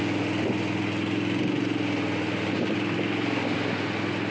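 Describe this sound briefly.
An ATV engine running steadily close by.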